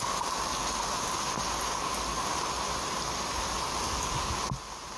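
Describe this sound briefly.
Rain pouring down: soft and steady for most of the time.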